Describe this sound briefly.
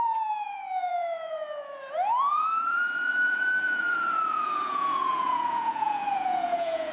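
Fire truck siren on a wail.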